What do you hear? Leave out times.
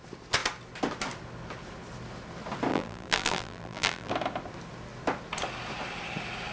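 The Alpha Turn auto-reverse mechanism of a Pioneer CLD-3070 LaserDisc player working: small motors whir in short spells amid a string of sharp clicks.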